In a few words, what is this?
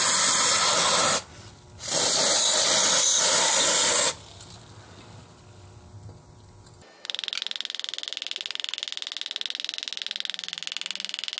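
aerosol spray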